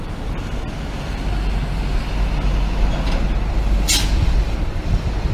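Steady low outdoor rumble, with one short sharp hiss about three and a half seconds in.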